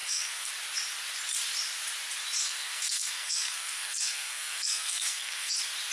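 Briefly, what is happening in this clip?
Sooty babbler calling.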